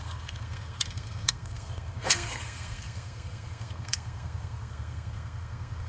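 A few sharp ticks and one louder swishing splash about two seconds in, over a steady low rumble: a topwater frog lure being twitched across lotus pads.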